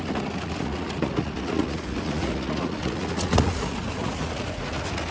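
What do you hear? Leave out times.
Heavy rain falling steadily on a car's roof and windows, heard from inside the cabin.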